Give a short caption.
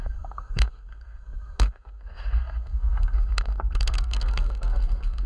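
Heavy wind buffeting on the microphone of a handlebar-mounted camera on a moving bicycle, with road and tyre hiss.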